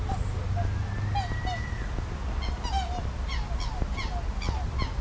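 Birds calling: a string of short, sharp chirps repeated irregularly, with a slow rising whistle about a second in, over a steady low rumble.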